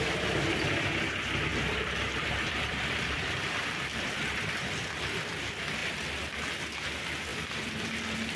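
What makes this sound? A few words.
rain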